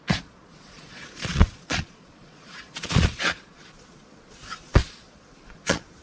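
Small spade digging and scraping dry, sandy soil: a series of separate scrapes and knocks about a second apart, with one longer scrape a little past the middle.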